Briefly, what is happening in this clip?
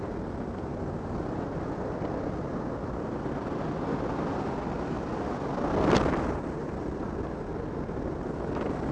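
Steady rush of wind and aircraft engine noise inside a jump plane flying with its door open.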